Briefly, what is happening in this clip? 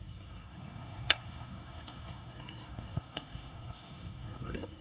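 Sharp metal clicks and clinks from bolts and small engine-bay parts being handled by hand.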